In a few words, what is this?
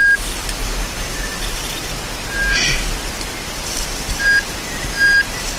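beeper collar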